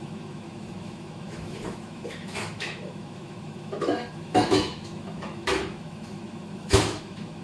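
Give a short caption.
Bitter melon and egg sizzling in a frying pan while being stirred with a spatula, with a few sharp knocks.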